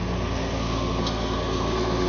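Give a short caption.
Engine of a Steiner front-deck riding mower tractor running steadily.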